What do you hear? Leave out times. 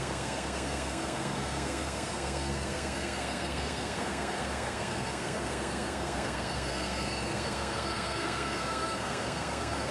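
Airbus A330's twin jet engines running at taxi power: a steady rush of jet noise with thin, steady high whines over a low rumble.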